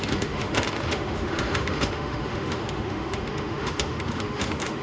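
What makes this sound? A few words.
wooden spoon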